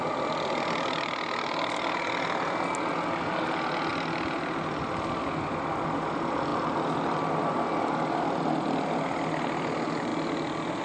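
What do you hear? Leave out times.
MD 520N NOTAR helicopter running overhead: a steady turbine whine over rotor and fan noise.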